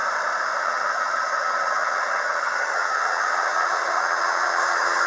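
Chevrolet TrailBlazer 4.2 L Vortec straight-six idling steadily, heard from the open engine bay, with a thin steady whine running through it.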